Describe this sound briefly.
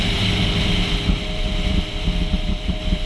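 Yamaha two-stroke WaveRunner personal watercraft running at speed.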